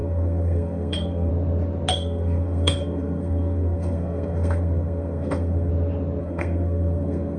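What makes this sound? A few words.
egg cooker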